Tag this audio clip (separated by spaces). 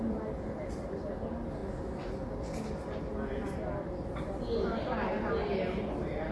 atmosphere background background-sound Hospital